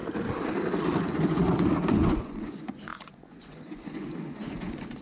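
A loaded plastic fishing sled dragged on a rope over bare ice, scraping and rumbling, with footsteps on the ice. It is loudest about two seconds in, then eases.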